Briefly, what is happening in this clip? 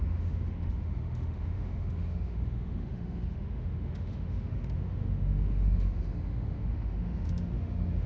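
Car interior: the low, steady rumble of the engine and tyres as the car rolls slowly along, swelling and easing now and then.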